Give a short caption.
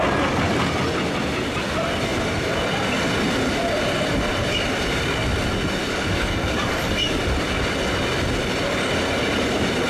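Freight train of tank wagons rolling steadily past on the Rhine valley line, a continuous loud rumble of wheels on rail. Steady high-pitched ringing tones run over the rumble throughout.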